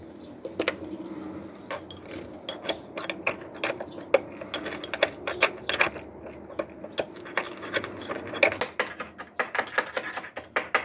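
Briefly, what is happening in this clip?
Small brass mortar and pestle grinding saffron threads.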